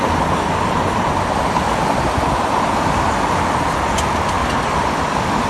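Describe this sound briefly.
Steady city traffic noise: a continuous rumble of cars passing on a nearby street.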